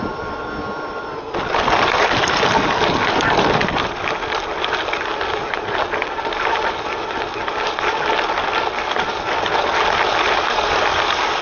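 Mountain bike tyres crunching and rolling over a loose gravel track, with scattered rattles and knocks from the bike. It begins about one and a half seconds in, as the bike leaves smooth tarmac. Before that there is a quieter faint steady whine.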